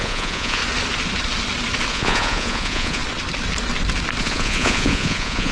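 Mountain-bike tyres rolling over a dry dirt path: a steady crackling hiss with scattered small clicks, over a low rumble.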